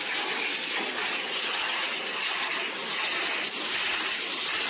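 Pet grooming blow dryer blasting air from its nozzle: a loud, steady, even rush with no change in pitch.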